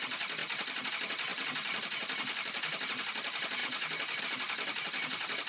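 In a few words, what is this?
diesel engine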